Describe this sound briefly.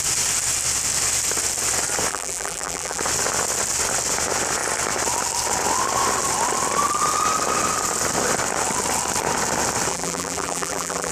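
Burning titanium powder hissing and crackling as FEM-12 SC liquid extinguishing agent is sprayed onto it, throwing off steam.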